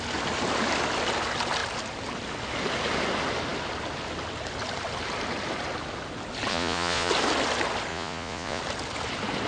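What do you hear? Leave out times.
Ocean waves.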